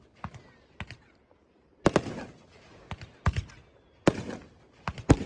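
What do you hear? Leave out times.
Aerial fireworks exploding in an irregular series of sharp booms, many of them in quick clusters, each trailing off in a rolling echo.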